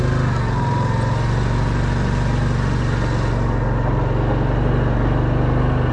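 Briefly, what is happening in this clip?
Quad bike engine running steadily under load as it climbs a gravel track.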